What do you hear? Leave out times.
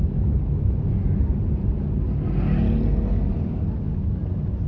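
Car driving on a paved road, heard from inside the cabin: a steady low engine and road rumble.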